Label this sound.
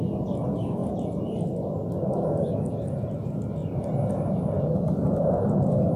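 duckling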